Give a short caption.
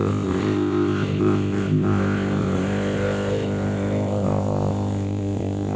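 Dirt bike engine idling with an even pulse.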